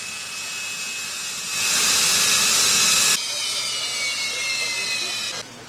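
Jet engines of a Yakovlev Yak-40 airliner running on the ground. A high whine slowly falls in pitch, with a louder rush of jet noise for about a second and a half in the middle. The sound cuts off abruptly twice.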